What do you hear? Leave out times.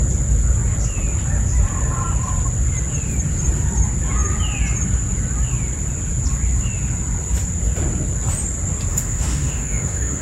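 Outdoor dusk ambience over tropical forest: a steady high-pitched insect drone and scattered short bird chirps over a low background rumble that slowly fades.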